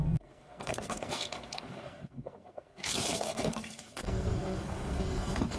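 A car tyre rolling over and crushing a string of small objects one after another, split by sudden cuts: crackling and sharp cracks as a red plastic toy breaks apart, then clicks as an aluminium drink can buckles under the tyre. A low car engine rumble sits under some of the pieces.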